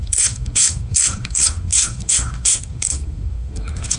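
Rotating bezel of an Invicta Hydromax Reserve stainless-steel watch being turned by hand, about nine sharp ratcheting clicks at a steady pace of two or three a second that stop about three seconds in.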